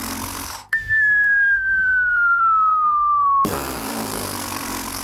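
A rough, noisy sound with a low buzzing tone under it, broken about a second in by a single whistle that slides slowly down in pitch for nearly three seconds, the loudest part. The rough sound then returns.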